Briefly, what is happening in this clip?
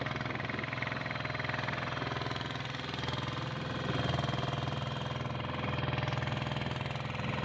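Small boat's engine running steadily underway, with a dense mechanical knocking rhythm.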